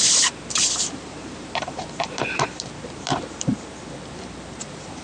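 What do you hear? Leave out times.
Hands handling paper on a desk: faint, scattered taps and clicks.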